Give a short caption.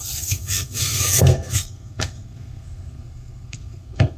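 Chinese vegetable cleaver slicing lengthwise through a raw carrot on a wooden cutting board: about six long cuts, each a drawn-out scraping of the blade through the carrot that ends in a sharp knock on the board.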